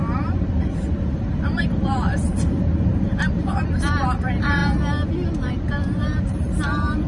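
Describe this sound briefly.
Steady low rumble of road and engine noise inside a moving car's cabin, with women laughing and making scattered voice sounds over it.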